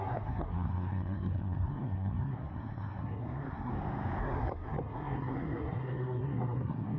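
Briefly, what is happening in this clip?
Chevrolet 454 SS pickup's big-block V8 driving past and revving.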